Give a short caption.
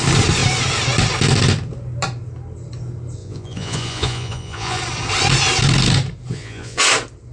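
Cordless drill-driver driving two small screws into the plastic housing of an Arno steam iron. There are two short runs.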